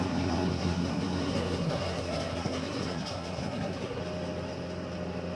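Kubota rice combine harvester's engine running steadily as the machine drives away through mud, fading gradually with distance.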